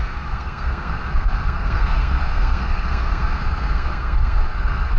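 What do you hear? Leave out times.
Wind buffeting the microphone over a steady hiss and scrape of edges sliding on groomed snow during a continuous downhill run, the hiss swelling and easing with the turns.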